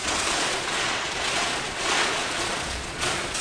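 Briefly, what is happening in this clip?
A large plastic sheet rustling and crinkling, swelling and easing in irregular surges.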